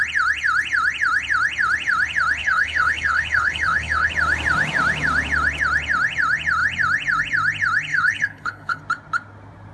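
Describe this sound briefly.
Clifford 330 X Series car alarm going off. First comes a burst of about nine quick chirps.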